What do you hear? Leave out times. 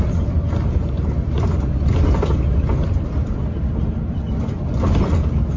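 Inside a 2012 NABI Metro 45C CNG transit bus underway: the steady low drone of its Cummins Westport L9N natural-gas engine, with engine and drivetrain whine slowly rising and falling in pitch. Frequent short rattles and knocks come from the cabin.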